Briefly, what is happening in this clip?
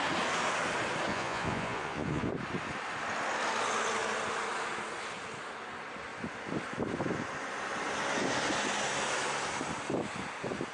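Turbofan engines of an Embraer E-Jet airliner on landing approach: a jet rush that swells and fades as the aircraft passes low overhead and touches down. Heavy wind buffeting on the microphone crackles over it throughout.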